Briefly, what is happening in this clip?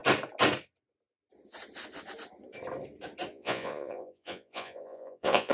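Hand tools working on a rusty cast-iron sewing machine head.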